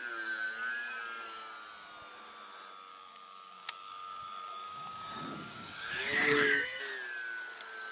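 Electric RC model plane's Graupner Ultra 2812 brushless motor and APC 7x5 propeller whining in flight, its pitch bending up and down as the model passes and turns. It swells about half a second in, and loudest about six seconds in as it passes closest.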